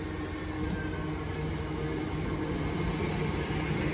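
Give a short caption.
A diesel-hauled freight train passing. The engine rumble grows steadily louder.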